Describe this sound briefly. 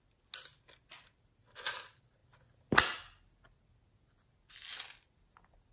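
Small plastic objects handled over a bowl of slime: scattered light clicks and taps.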